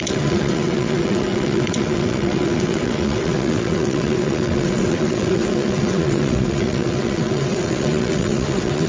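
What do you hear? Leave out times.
A steady, low mechanical whirring hum.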